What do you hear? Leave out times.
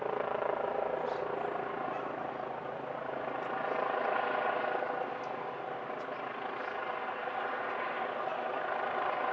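Airbus Helicopters EC135 twin-turbine helicopter flying overhead.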